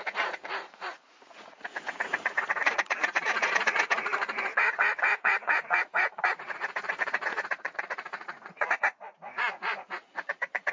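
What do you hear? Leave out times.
Mallard quacking in fast runs of quacks and chuckles.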